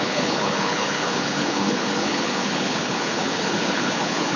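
Automatic glass screen-printing machine running: a steady airflow whoosh and hum from its blowers, with faint steady tones over it.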